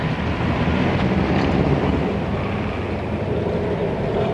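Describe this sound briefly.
Electric street trams running on track.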